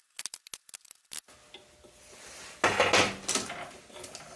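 Light metal clicks, then a louder burst of clanking and scraping about three seconds in, as a steel valve spring compressor is handled and fitted onto a Slant Six cylinder head.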